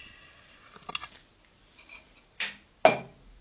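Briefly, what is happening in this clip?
A few sharp knocks.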